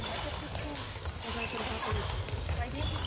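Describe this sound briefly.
Badminton rally in a sports hall: repeated sharp racket hits on the shuttlecock and players' footfalls on the court floor, over a constant murmur of voices from around the hall.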